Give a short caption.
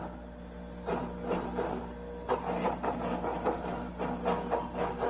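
PURE two-stage juicer's grinder running with a steady motor hum while black grapes and cranberries are fed in and ground into mash.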